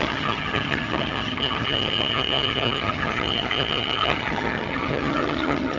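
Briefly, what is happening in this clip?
Steady trickling and splashing of water in a concrete recirculating fish tank, with many small pops and clicks at the surface.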